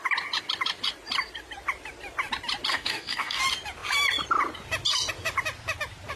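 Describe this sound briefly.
Common moorhen calls.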